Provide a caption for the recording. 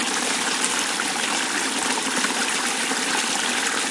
stream4 close
recorded with Sony PCM-D50, Tascam DAP1 DAT with AT835 stereo mic, or Zoom H2
close, flow, stream